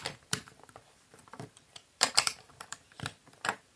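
Plastic Lego bricks clicking as they are pressed together and set down on a wooden table: a string of sharp clicks, with a quick cluster of them about two seconds in.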